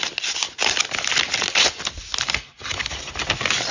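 A paper mailing envelope being torn open and its paper contents handled: a quick, irregular run of rips and crinkles, with a short lull about two-thirds of the way through.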